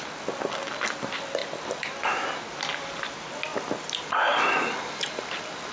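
Mouth sounds of someone sipping and tasting cider: small lip and tongue smacks and swallowing, with a louder breathy sound about four seconds in.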